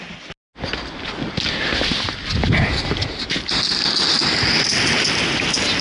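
Water from a garden hose spraying onto the body panels and windows of a Land Rover Discovery, a steady hiss with scattered sharp ticks of droplets striking. The spray grows stronger about two-thirds of the way in. It is a water test for leaks before sound insulation goes in.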